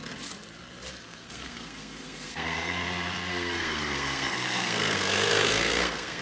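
Rokon Trailbreaker two-wheel-drive motorcycle's engine running as it rides over rough ground. It is low at first, then suddenly louder about two seconds in as the bike comes up close, the engine's pitch rising and falling. It drops off abruptly about five and a half seconds in.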